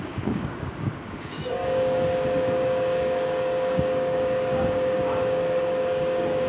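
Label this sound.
car alert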